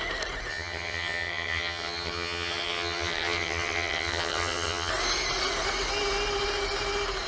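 Toy RC tank's small brushed electric motors and plastic gearboxes running, a steady whine made of several tones that waver up and down in pitch as it drives and steers, over the noise of its tracks on wet gravel.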